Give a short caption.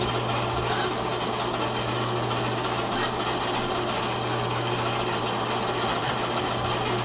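A steady low hum over constant hiss, unchanging, with no clear beat or rhythm.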